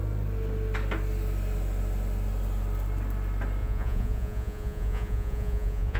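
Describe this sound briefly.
Hitachi hydraulic excavator running steadily under load, a low diesel drone with a held hydraulic whine, as the bucket digs and lifts wet mud from a ditch. A few light knocks sound through it.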